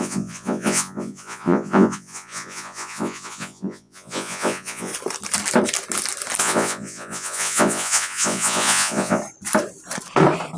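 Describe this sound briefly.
Self-adhesive bat protection filament tape going onto a cricket bat: its backing sheet crinkles and crackles as it is peeled and handled, with scratchy rubbing as a cloth presses the tape down. It comes in irregular bursts with a couple of short pauses.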